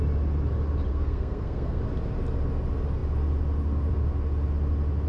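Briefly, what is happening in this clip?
Ponsse Buffalo forwarder's diesel engine running with a steady low rumble, heard from inside the cab while the hydraulic loader crane lifts logs onto the load.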